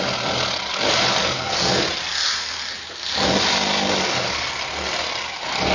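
Rotary hammer chiselling out a chase in a plaster and concrete wall for cable conduit. It runs in four bursts with short pauses, with a high motor whine under the chipping.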